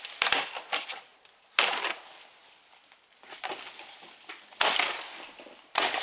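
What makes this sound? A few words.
wood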